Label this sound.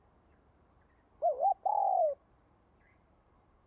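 dove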